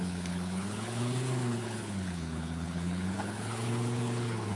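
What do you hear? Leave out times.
Jeep Grand Cherokee engine working under load as the SUV is driven through deep mud.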